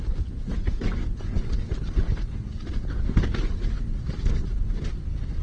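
Hardtail mountain bike descending a rough dirt trail: a constant low rumble of tyres and wind on the microphone, broken by irregular rattles and knocks from the bike as it goes over bumps.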